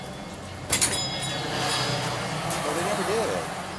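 A motor vehicle passing close by: a broad noise with a low hum swells over about two seconds and eases off near the end. A sharp knock sounds about a second in, and faint voices come in near the end.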